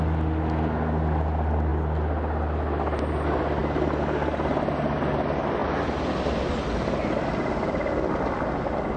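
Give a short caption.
Loud, steady low engine drone under a rushing, wind-like noise.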